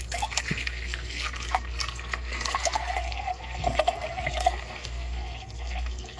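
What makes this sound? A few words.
pouring water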